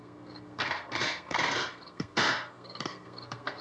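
Handling and working noises: about four short rasping bursts, like wood being scraped or cloth torn, and a few sharp knocks, over a low steady hum on the old film soundtrack.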